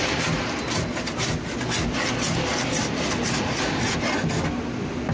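Hand-held body file rasping across a car door's sheet metal in quick back-and-forth strokes, about three a second. It is taking the top off the repaired spot of a pulled dent.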